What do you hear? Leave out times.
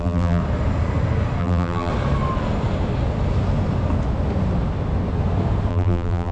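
Wind rushing over a bike-mounted action camera's microphone while riding, a steady low rumble.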